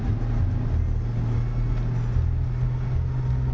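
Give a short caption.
4x4 vehicle's engine running at a steady speed while driving, a loud, even low drone with an uneven rumble beneath it.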